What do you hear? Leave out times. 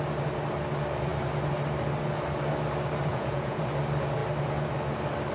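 Packard 99319 single-speed 1/5 hp electric motor spinning a LAU 20-inch four-blade, 27° pitch propeller at about 1050 rpm, running steadily. It makes a constant motor hum with an even rush of moving air from the blades.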